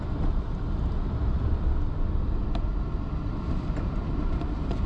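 Steady road and engine noise of a moving car heard from inside the cabin, a continuous low rumble with a few faint ticks.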